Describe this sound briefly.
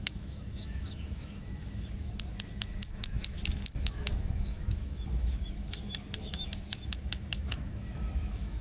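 Handling noise from candy lollipops being picked up and laid down.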